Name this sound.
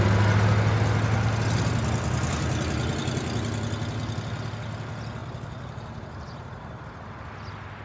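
car engine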